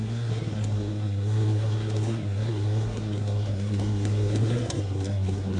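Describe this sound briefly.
Quaddragon off-road car's engine running under load on a rough track, heard from inside the car.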